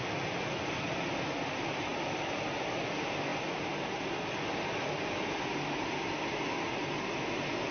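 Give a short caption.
Grain sorting machine running steadily, with split green gram streaming through its steel outlet chutes: a constant loud machine hiss that does not change.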